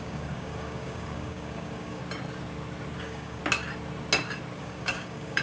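Metal spoon and fork clinking and scraping on a plate: a few faint taps, then from about halfway on five or six sharp, ringing clinks, over a steady low background hum.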